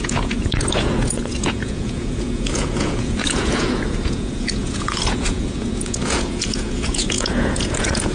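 Close-miked chewing of crisp food, with scattered crunches and sharp mouth clicks.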